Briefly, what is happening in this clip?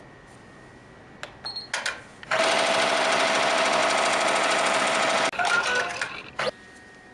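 Happy multi-needle embroidery machine stitching.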